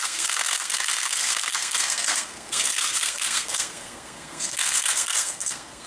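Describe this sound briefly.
Many camera shutters clicking in rapid bursts.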